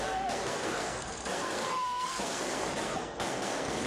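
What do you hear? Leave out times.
Aerial fireworks display going off in a dense, very loud barrage of bangs and crackles.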